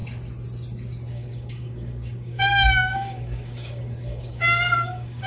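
Domestic cat meowing three times at a closed door, asking to be let out: one longer meow about two and a half seconds in, then two shorter ones close together near the end.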